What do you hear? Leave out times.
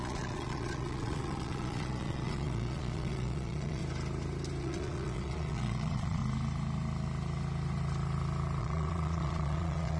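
AS-Motor AS 830 Enduro 14 hp ride-on brush mower's engine running steadily while the machine mulches into dense shrubs.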